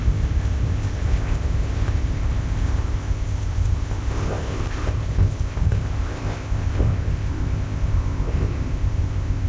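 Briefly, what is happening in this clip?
Off-road vehicle's engine and drivetrain running steadily with a deep low rumble on a trail drive.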